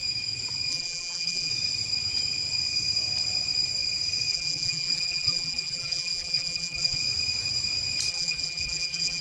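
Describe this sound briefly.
Insects trilling steadily in forest.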